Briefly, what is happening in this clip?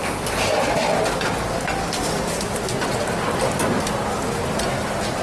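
Charcoal stoves under a row of clay pots hissing and crackling, a steady hiss with scattered sharp pops.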